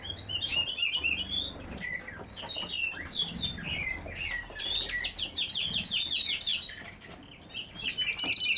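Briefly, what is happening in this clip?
Small birds chirping and twittering in rapid, overlapping high-pitched runs.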